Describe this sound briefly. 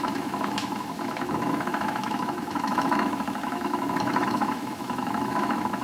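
Wooden treadle spinning wheel turning as wool is spun into yarn: a steady mechanical whir with a rapid light clatter and a few sharper clicks.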